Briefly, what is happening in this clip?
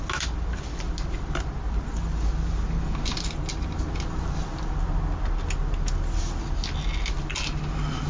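Small spacers clicking and tapping as they are handled, picked from a plastic parts box and set onto a circuit board: a dozen or so scattered light clicks over a low steady hum.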